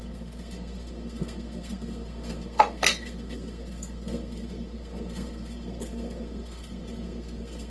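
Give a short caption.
Air conditioner running with a steady, noisy hum, under faint scattered clicks of eating by hand and chewing.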